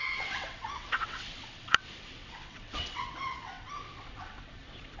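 Slovensky Cuvac puppies whimpering and squealing in high-pitched cries, loudest at the start and again about three seconds in, with a sharp click about two seconds in. The puppies are frightened on their first time out of the whelping box.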